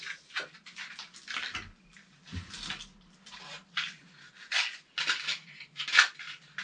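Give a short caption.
Someone lighting a cast-iron wood stove.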